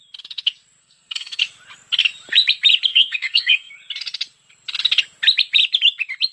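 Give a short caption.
Stripe-throated bulbul (merbah lekir) singing.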